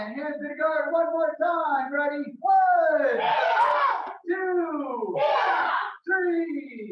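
Martial arts students shouting as they kick: several drawn-out yells, about a second each, falling in pitch.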